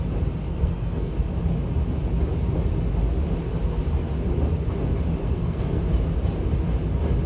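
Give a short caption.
A Hankyu Takarazuka Line train running, heard from inside the carriage: a steady low rumble.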